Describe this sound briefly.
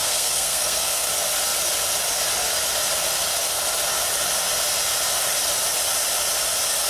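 Nickel Plate Road 765, a 2-8-4 Berkshire steam locomotive, venting steam in a loud, steady hiss.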